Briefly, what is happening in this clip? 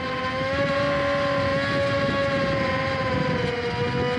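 Electric motor and propeller of an Ultrix 600 RC plane heard from a camera on board.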